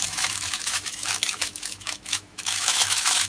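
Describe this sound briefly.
Aluminium foil crinkling as hands fold and crimp its edges shut around a packet.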